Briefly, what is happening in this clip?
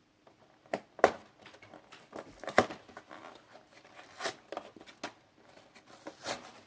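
Hands handling and picking at a shrink-wrapped cardboard card box: scattered crinkles of the plastic wrap, with a few sharp taps and clicks against the box.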